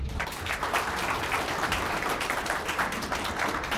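Audience applauding: many hands clapping together, swelling within the first half second and then keeping on steadily.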